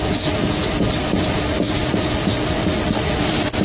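Marker pen writing on paper: faint scratching strokes and light irregular taps of the tip.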